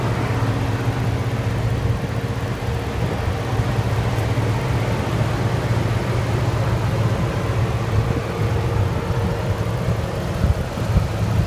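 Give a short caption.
Dodge Hemi 5.7-litre V8 idling steadily, heard with the hood open.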